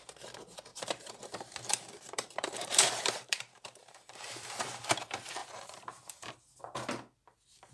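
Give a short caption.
Clear plastic blister packaging crinkling and rustling as it is handled and slid out of a cardboard box.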